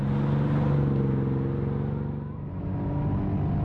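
Fourth-generation Toyota Supra's twin-turbo straight-six running at speed. A steady engine note sags slightly in pitch, dips about two and a half seconds in, then comes back at a different pitch.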